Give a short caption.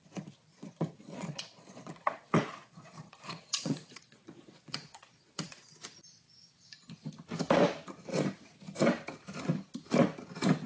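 A hand blade shaving curls off a wooden hammer handle.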